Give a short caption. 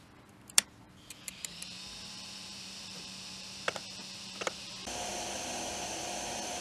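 A few clicks as a microSD card is pushed into an Ender 3D printer's card slot.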